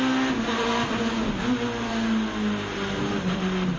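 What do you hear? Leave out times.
Race car engine heard from inside the cockpit, revving hard and rising and falling in pitch again and again through gear changes and corners, with short drops where the driver shifts or lifts.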